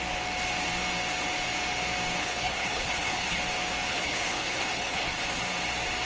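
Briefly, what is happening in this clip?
TIG welding arc on stainless steel at about 75 amps, a steady unbroken hiss with a constant pitched tone running through it.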